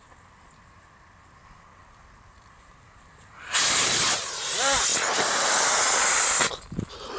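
Model rocket motor igniting about three and a half seconds in and burning with a loud, steady rushing hiss for about three seconds before cutting out. Excited voices follow near the end.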